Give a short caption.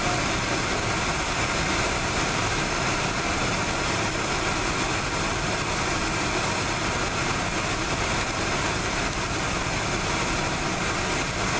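Boeing 747-400 jet engines running steadily at taxi power, heard from inside the passenger cabin as a constant rumble with a faint whine.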